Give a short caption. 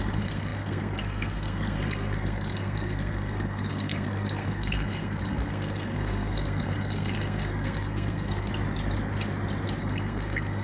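Hang-on-back aquarium filter running, its outflow spilling into the tank in a steady trickle with small drips and splashes, over a low steady hum.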